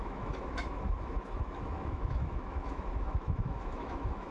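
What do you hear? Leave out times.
Screwdriver backing a screw out of a wooden air-rifle stock, giving a few faint clicks over a steady low rumble.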